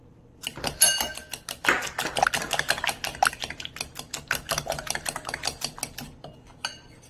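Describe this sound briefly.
Metal spoon clicking rapidly against the side of a bowl as egg, milk and flour are beaten into a batter.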